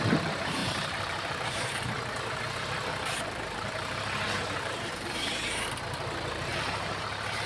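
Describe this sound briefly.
Heavy earthmoving machine's diesel engine running steadily, with a few sharp metallic knocks.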